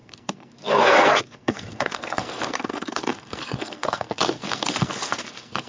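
Shrink wrap on a sealed trading-card box being slit with a blade and torn, a loud rip about half a second in. Then crinkling and clicking of the plastic as the wrap is pulled off and the box is handled.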